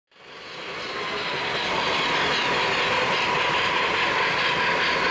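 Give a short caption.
O-gauge model steam locomotive and hopper cars running on three-rail track.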